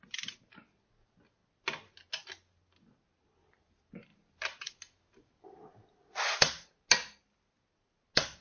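Click-type torque wrench tightening connecting-rod cap bolts on a Toyota 5E-FE engine: a few faint ticks, then sharp clicks, several in quick pairs, over the second half as the bolts reach their set torque. The bolts are new and, it seems, still settling a little, so the wrench is clicked again.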